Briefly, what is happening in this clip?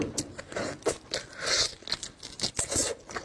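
A person eating close to the microphone: wet chewing and biting with many sharp clicks, smacks and crackles.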